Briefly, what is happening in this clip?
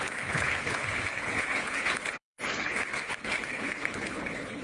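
Audience applauding.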